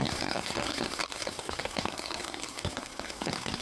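Heavily falling snow pattering on the woodland: an irregular, quick patter of small ticks over a light hiss.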